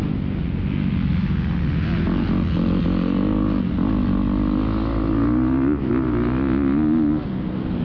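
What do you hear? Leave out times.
Motocross bike engine heard from the rider's own machine, revving up and falling away again and again as the throttle is opened and shut through corners and straights.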